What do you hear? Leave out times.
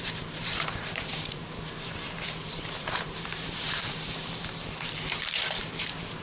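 Paper pages of a handmade junk journal being turned and handled.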